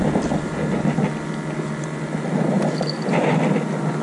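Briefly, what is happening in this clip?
Steady background noise on a small fishing boat: a faint even hum under a noisy haze, with a few light clicks and knocks.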